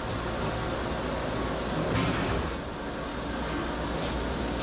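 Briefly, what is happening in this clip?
Steady din of a commercial dish room.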